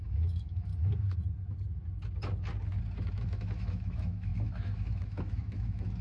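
1979 Chevy C10's built 350 V8 running at a steady idle, heard from inside the cab. Several sharp clicks and light rattles come over it as the cab is handled.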